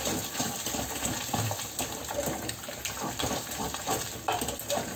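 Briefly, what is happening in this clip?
Wooden spoon stirring and beating thick brandada de bacalao, a salt cod and potato purée, in a stainless steel saucepan, with irregular light taps of the spoon against the pan.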